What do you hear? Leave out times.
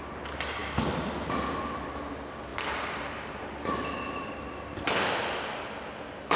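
Badminton rally.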